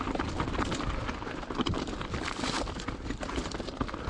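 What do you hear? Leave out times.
Mountain bike riding down a singletrack trail, heard from a camera on the bike or rider: a steady wind rumble on the microphone, with many sharp clicks and knocks as the bike goes over rough ground.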